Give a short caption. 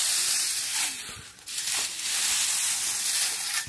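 Dry hay rustling and swishing as a wooden pitchfork rakes and tosses it, in three long sweeps.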